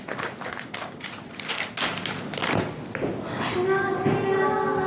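Rustling and handling noise with a few sharp knocks, the loudest about two and a half seconds in. Then a woman calls out a long, drawn-out "hellooo" greeting, holding one steady note for over a second.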